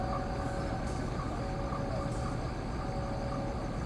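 Diesel locomotive of an approaching passenger train running steadily: a low engine rumble with a faint steady whine.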